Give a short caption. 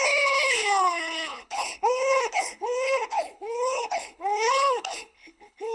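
A baby crying: two long wailing cries.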